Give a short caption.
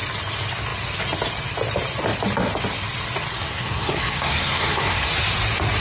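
Salmon frying in a pan, sizzling steadily, as ricotta is tipped in and stirred with a wooden spoon, with scattered light knocks of the spoon against the pan.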